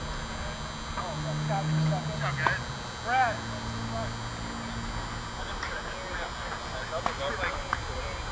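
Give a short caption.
Distant chatter and calls from players across a softball field.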